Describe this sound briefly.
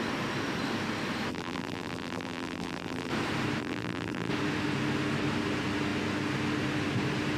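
Steady hiss of ventilation fans and machinery in an enclosed hydroponic grow room.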